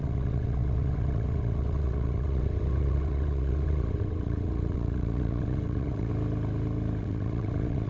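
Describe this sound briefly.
BMW E92 335i's turbocharged straight-six, fitted with an Eisenmann Race exhaust, starting.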